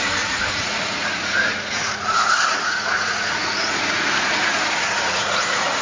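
1/8-scale radio-controlled late model race cars lapping an oval at speed, a continuous motor noise whose pitch shifts as the cars pass.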